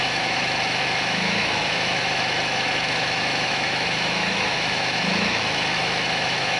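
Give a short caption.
Motorcycle engine idling steadily while its alternator charges the battery that feeds an inverter.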